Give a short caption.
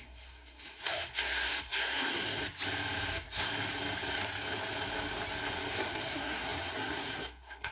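Power drill running with a steady whine as a wood bit bores the faucet hole through a 2x6 butcher-block countertop.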